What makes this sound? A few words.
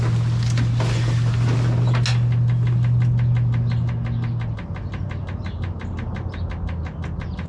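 tractor engine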